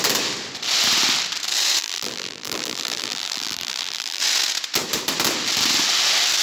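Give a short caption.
Ruggieri aerial fireworks display.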